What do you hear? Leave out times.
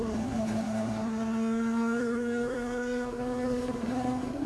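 Nissan Sentra SE-R race car's engine heard from inside the cabin, running hard at high revs with its pitch climbing slowly as it pulls through the gears.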